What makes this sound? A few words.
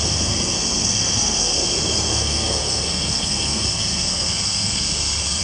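cicada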